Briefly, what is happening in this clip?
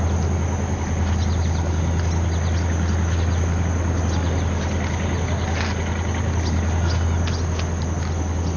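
Steady outdoor ambience: a constant low rumble with a thin, continuous high-pitched insect drone over it, and scattered light clicks and taps.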